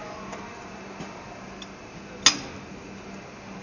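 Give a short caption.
Plastic injection molding machine.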